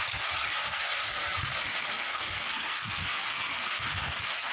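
Shallow stream water rushing steadily through a narrow cut in a mud bank.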